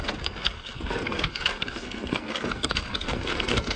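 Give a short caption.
Downhill mountain bike riding over rocks and dirt, heard from a bike-mounted camera: steady tyre rumble with a constant clatter of knocks and rattles from the bike, and wind buffeting the microphone.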